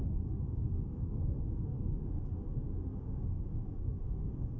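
Steady low rumble of a moving car's engine and tyres on the road, heard from inside the cabin.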